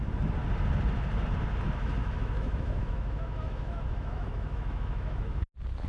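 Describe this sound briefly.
Wind buffeting the microphone outdoors.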